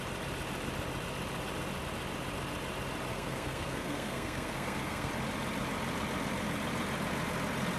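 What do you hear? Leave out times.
John Deere 9320 tractor's diesel engine idling steadily, with a faint high whine above it.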